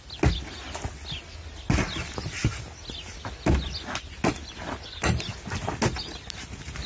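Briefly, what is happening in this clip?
Pickaxe striking packed earth at the base of a wooden pole, digging it loose.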